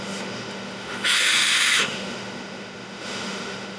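Vaping on an e-cigarette: a loud airy hiss about a second in, lasting under a second, then a fainter breathy hiss about three seconds in as a cloud of vapor is blown out.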